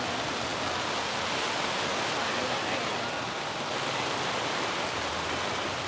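Heavy rain pouring onto a tarp canopy overhead, a loud steady hiss, with faint crowd chatter underneath.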